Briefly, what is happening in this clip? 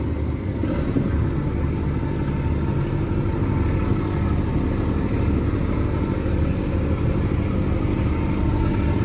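Tugboat's marine diesel engine running steadily under load as it tows an empty barge slowly away from the jetty: a low, even rumble.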